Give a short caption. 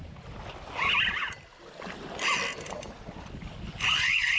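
Large saltwater spinning reel whirring in two bursts as a hooked fish pulls against the bent rod.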